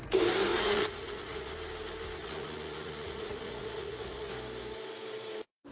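Electric mixer-grinder grinding chopped onion and garlic into paste. The motor runs steadily, louder and noisier for its first half-second or so, then cuts off suddenly near the end.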